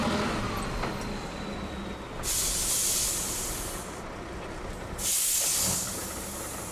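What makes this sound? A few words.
truck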